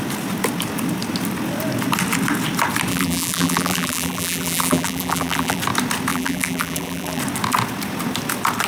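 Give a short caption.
A bare hand squeezing and kneading thick wet paste of coloured powder and sand in a metal bowl.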